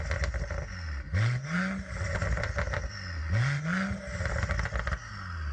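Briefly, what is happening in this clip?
Mercedes-AMG CLS53's turbocharged 3.0-litre inline-six breathing through a Fi valvetronic cat-back exhaust with sport downpipes.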